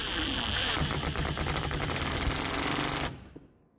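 Cordless drill run in reverse, screwing a hose-end fitting onto a braided hose clamped in a vise: a steady whir, then from about a second in a rapid, even clatter as the load comes on. It stops suddenly near the end as the fitting bottoms out.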